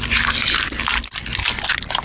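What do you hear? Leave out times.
Cooking sounds in short cuts. First, a stone hand mill grinds fresh mugwort leaves into wet paste.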